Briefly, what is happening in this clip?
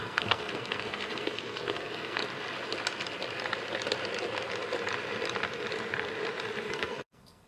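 Model Class 26 diesel locomotive running along model railway track with a train of tank wagons and a brake van: a steady motor hum with irregular clicks from the wheels on the rails.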